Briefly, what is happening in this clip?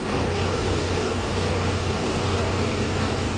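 A moving bus from inside the cabin: steady engine and road drone with engine tones shifting slightly in pitch.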